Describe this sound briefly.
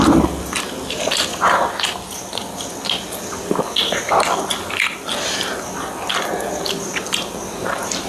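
Close-miked eating sounds: chewing and wet mouth smacks and clicks as chicken korma and tandoori roti are eaten by hand.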